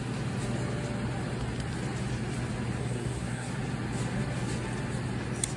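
Steady background noise of an airport terminal: a continuous low hum with a hiss above it, and no distinct events.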